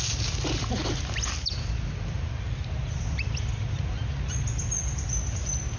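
High-pitched animal chirps and squeaks over a steady low rumble. The loudest is a sharp rising-and-falling whistle about one and a half seconds in, and a quick run of short squeaks follows near the end.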